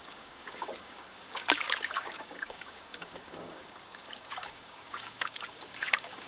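Canoe being paddled slowly: paddle strokes in the water with drips and splashes, and a few sharp light knocks at irregular moments.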